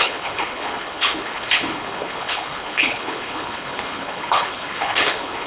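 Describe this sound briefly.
Close mouth sounds of a person eating: about ten sharp, wet smacks and clicks of chewing, at uneven intervals.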